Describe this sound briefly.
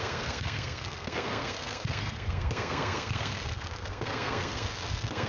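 Professional aerial fireworks display: a steady barrage of shells launching and bursting in the sky, bang after bang with barely a gap.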